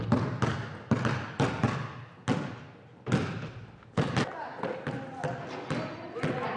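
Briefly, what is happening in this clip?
Basketballs bouncing on a gym floor.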